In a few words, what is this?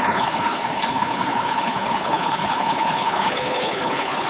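truck engine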